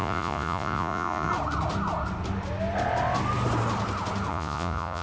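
Emergency-vehicle siren in a fast yelp, about four or five sweeps a second. About three seconds in, a slower rising wail begins. A steady low hum runs underneath.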